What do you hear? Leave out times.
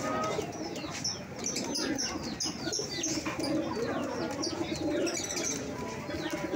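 Pigeons cooing faintly.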